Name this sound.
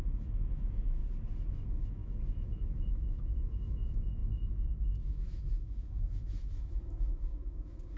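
car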